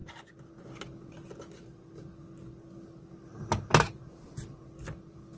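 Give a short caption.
Small clicks and taps of a trimmer potentiometer being pushed into a circuit board by hand, over a faint steady hum.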